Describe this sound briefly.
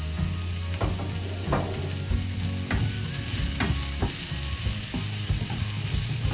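Sliced bell peppers and onions sizzling in a frying pan, with a wooden spatula scraping and tapping against the pan as they are stirred.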